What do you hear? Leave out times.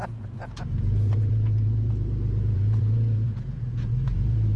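Toyota FJ Cruiser's 4.0-litre V6 engine running at low revs as the 4WD crawls through deep ruts.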